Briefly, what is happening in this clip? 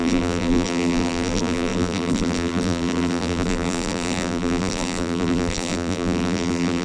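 Bicycle riding along a trail: wind rush and low rumble on the microphone, with a steady hum that slowly falls in pitch as the ride eases off.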